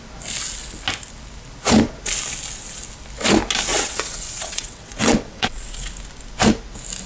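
Dry icy slime being squeezed and stretched by hand: a fine sizzling crackle broken by several sharp pops, about one every second or two.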